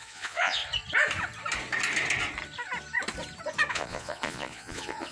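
Free-range chickens clucking and calling in short, bending calls, with a short burst of rustling about one and a half seconds in.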